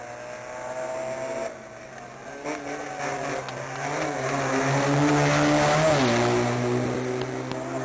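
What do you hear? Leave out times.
Rally cars passing one after another at speed, their engines revving high and dropping at each gear change, getting louder as each car comes close. The sound changes abruptly from one car to the next.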